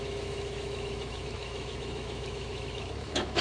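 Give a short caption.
John Deere 135C excavator's diesel engine running steadily, with a tone above it that shifts now and then as the machine works.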